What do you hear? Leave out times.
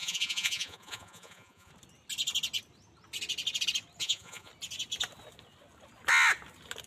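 House crows feeding as a flock: a handful of loud single caws spread out.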